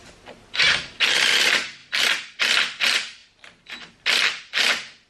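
Cordless impact driver hammering in a string of short bursts, about eight in all, the longest about a second in. It is tightening a nylock nut on a snowmobile track stud to pull the backer plate down flush with the track.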